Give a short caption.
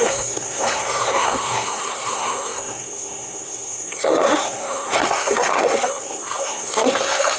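A steady, high-pitched drone of forest insects.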